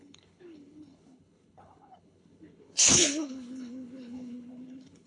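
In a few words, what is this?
sneeze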